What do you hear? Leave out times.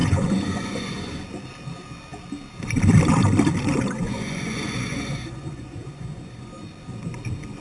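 Scuba regulator breathing underwater.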